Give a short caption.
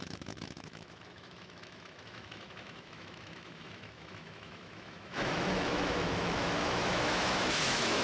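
Supercharged drag-racing funny car engines at full throttle.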